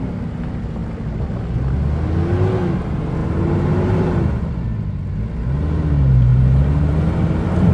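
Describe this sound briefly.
Off-road vehicle engine revving up and falling back again and again, its pitch rising and dropping repeatedly.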